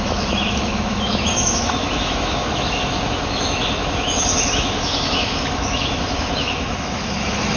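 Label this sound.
birds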